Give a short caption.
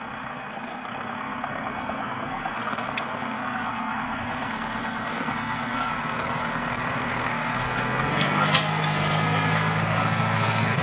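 Diesel engine of a Zetor Forterra 140 HSX tractor working under load as it pulls tillage implements through the soil.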